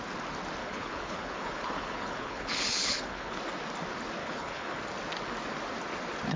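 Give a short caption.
Steady rush of river current flowing over a shallow riffle.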